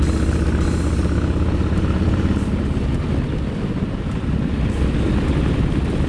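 Motorcycle engine running steadily at road speed, under a low rumble of wind and road noise.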